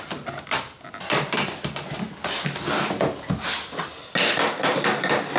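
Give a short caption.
Vinyl plank flooring being knocked into its click-lock joint: scattered knocks.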